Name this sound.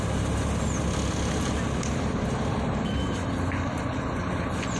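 crane engine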